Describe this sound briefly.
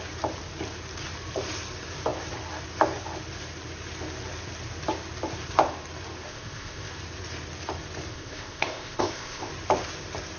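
A wooden spatula stirs shrimp and vegetables in a nonstick pan, knocking and scraping against the pan at irregular intervals over a steady sizzle of frying.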